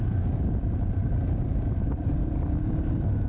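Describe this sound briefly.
Yamaha TTR 230's single-cylinder four-stroke engine running at a fairly steady throttle while the bike is ridden along a dirt trail, its pitch shifting only slightly. Heard close up from the rider's helmet camera.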